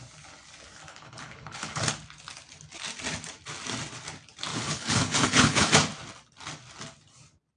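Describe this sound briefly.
A metal spoon stirring a thick cream cheese and diced red pepper mixture in a stainless steel bowl.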